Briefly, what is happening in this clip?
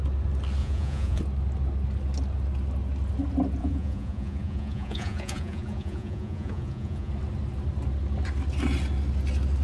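Water sloshing and dripping as a green mesh keep net holding caught fish is hauled up through the water, with a few small splashes and knocks. A low steady rumble runs underneath.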